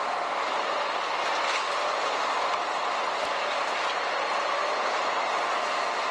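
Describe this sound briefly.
High-pressure spray wand blasting a rough pool plaster surface: a steady, unbroken rushing noise.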